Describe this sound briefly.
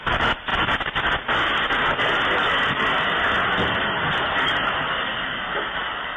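Earthquake shaking heard on a CCTV microphone.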